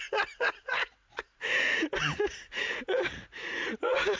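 A man laughing hard in uncontrolled fits, short bursts of laughter broken by breathy gasps.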